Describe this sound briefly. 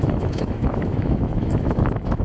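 Wind buffeting the microphone over a bicycle riding a bumpy dirt track, with many quick knocks and rattles from the frame and tyres jolting over the rough ground.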